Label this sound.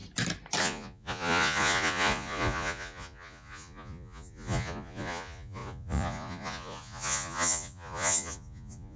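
handling noise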